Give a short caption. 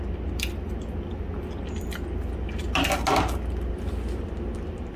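Thick onion gravy simmering in a frying pan, with small scattered pops and crackles over a low steady hum.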